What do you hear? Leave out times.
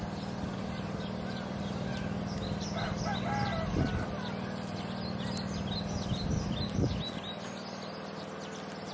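Small birds chirping again and again over a steady low hum.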